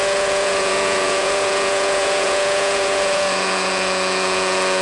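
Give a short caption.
Electric motor and propeller of a Skywalker 168 FPV plane humming steadily in flight over air rush, the pitch changing in steps with the throttle.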